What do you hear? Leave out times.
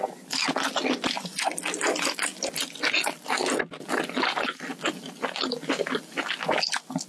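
Close-miked eating of spicy malatang hot pot: steady wet chewing and crunchy bites with many small mouth clicks.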